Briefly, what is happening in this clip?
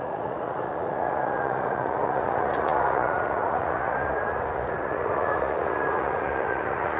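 Airbus A380-841's four Rolls-Royce Trent 970 turbofans on final approach to land, passing close.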